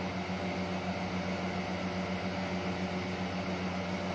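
Steady low hum of a running machine.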